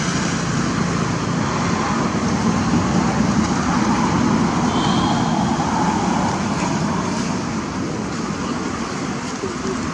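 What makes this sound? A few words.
background noise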